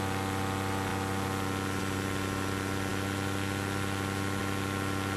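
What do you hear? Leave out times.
Paramotor engine and propeller running steadily in flight, heard close up from a camera on the frame.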